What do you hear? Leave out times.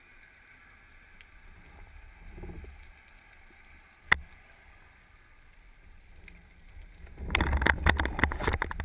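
Muffled underwater sound through a camera housing: a faint steady hiss with a few soft knocks.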